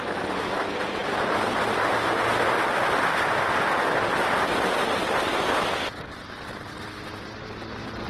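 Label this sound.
wind noise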